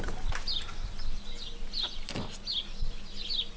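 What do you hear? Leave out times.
A mosquito-net screen and its frame being handled and fitted into a van's sliding-door opening.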